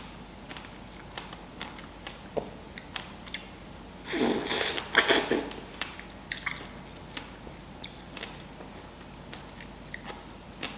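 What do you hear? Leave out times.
Biting into and chewing large, juicy fresh strawberries.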